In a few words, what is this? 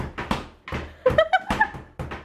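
refrigerator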